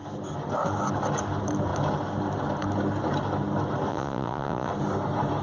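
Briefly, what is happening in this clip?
Beko front-loading washing machine turning its drum in the wash.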